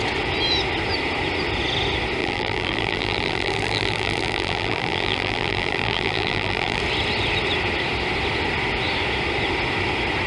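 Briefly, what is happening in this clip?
Steady outdoor ambience from an open-air wildlife camera microphone: an unbroken hiss and low hum, with a constant high drone and a few faint, scattered chirps.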